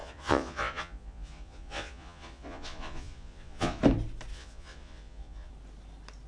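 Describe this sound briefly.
Hands handling an album's packaging and paper inserts.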